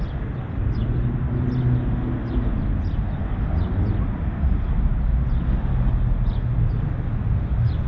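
City street traffic: cars and a van driving past with a steady rumble of engines and tyres, one passing close about a second or two in. Over it, a small bird chirps repeatedly in short falling notes.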